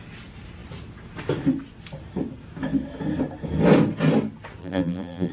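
Irregular wooden knocks, scrapes and rubbing as a person gets up from the table and the chair shifts, the loudest about three and a half seconds in.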